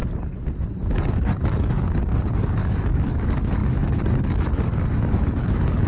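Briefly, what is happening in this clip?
Rhaetian Railway narrow-gauge passenger train running along the track, a steady rumble of wheels and rails mixed with wind on the microphone.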